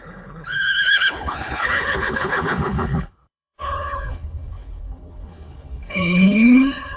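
A horse whinnies, a quavering neigh about half a second in. After a brief silence, a cat gives two meowing calls, a short one and then a longer one.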